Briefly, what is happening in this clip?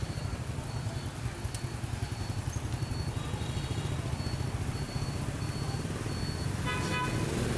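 Busy street traffic heard from a moving cyclo: motorbike engines swell and fade as they pass. Several short horn toots sound.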